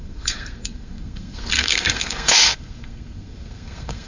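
A revolver being readied for Russian roulette: a light click, then a quick run of metallic clicks as the cylinder is spun, and a single loud, sharp metallic clack about two and a half seconds in.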